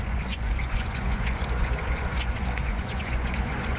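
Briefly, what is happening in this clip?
Steady low rumble of wind on the microphone, with scattered sharp wet clicks of someone biting, sucking and chewing seafood.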